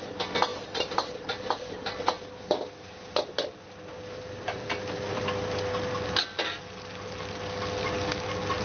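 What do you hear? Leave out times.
Hainanese fried rice stir-fried in a wok over a high gas flame: a metal spatula scraping and clanking against the wok over the sizzle of frying, with a steady hum underneath.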